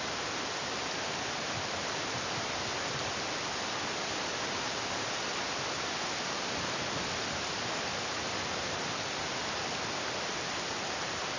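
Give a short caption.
Steady rain falling, an even hiss that holds at one level without let-up.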